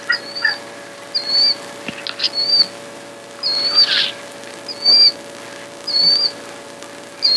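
A bird repeating one short, high chirp about once a second, over a faint steady hum.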